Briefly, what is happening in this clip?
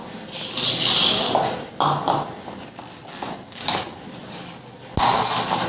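Clicks and scrapes of ceiling-fan parts being handled as the canopy cover is fitted over the downrod.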